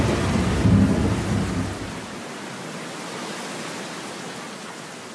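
A thunderclap rumbling and dying away over rain. The rumble swells once more about a second in, then fades after about two seconds into a steady hiss of rain.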